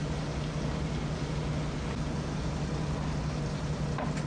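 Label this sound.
knife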